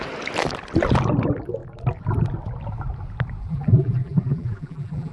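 Splashing as the camera goes into the sea about a second in, then the muffled sound of water heard from underwater: a low rumble of moving water with scattered small clicks and knocks.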